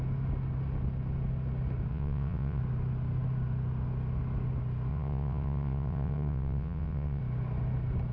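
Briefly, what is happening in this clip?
Polaris Sportsman 570 ATV's single-cylinder engine running steadily at an easy trail pace.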